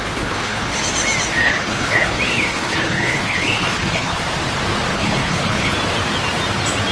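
A songbird singing a faint warbling phrase from about one to four seconds in, with a few fainter notes near the end, over a steady outdoor hiss.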